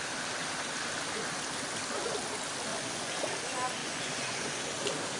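Steady rushing of spring water flowing and splashing over rocks in a hot-spring stream.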